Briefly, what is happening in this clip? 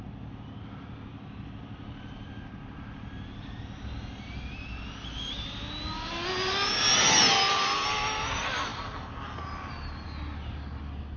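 Twin-motor Arrma Infraction RC car with TP Power 1700 kV brushless motors making high-speed passes.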